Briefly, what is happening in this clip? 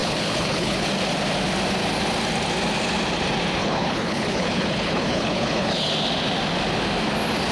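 Several go-kart engines running steadily as karts lap a track in a large indoor hall. Short high tyre squeals come now and then as karts corner.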